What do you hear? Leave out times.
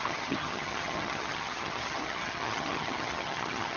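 Flowing stream water running steadily, with a few small clicks and knocks over it.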